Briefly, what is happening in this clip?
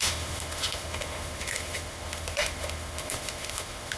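Hands handling and folding a small cardstock box on a craft mat: scattered light clicks and taps.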